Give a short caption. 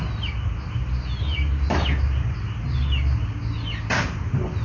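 Steady low hum of a pedestal electric fan running.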